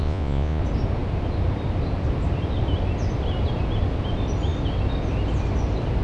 hum and noise from inside the the power plant and cooling towers